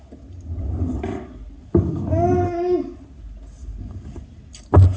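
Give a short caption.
A child's wordless 'mm' hums and drawn-out vocal sounds with his mouth full of very sour candy, reacting to the sourness, with short gaps between them.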